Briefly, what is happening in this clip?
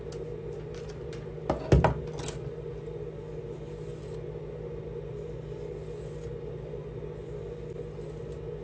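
A comb being dragged hard through a wig's hair, heard as scattered short scratches and knocks.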